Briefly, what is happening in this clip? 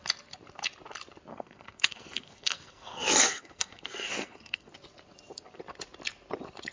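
Close-miked chewing and biting of braised pig's snout: a steady run of wet smacking clicks.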